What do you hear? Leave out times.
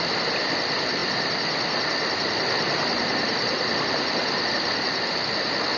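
Crickets chirring steadily: a high, unbroken trill with a fast, even pulse.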